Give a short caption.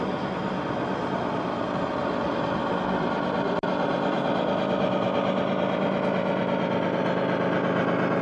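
Simulated diesel truck engine from the onboard sound module of a radio-controlled scale Scania truck, running steadily and growing louder as the truck approaches.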